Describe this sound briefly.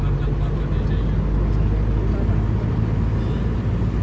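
Car driving along a wet road, heard from inside the cabin: a steady low engine drone with tyre and road noise.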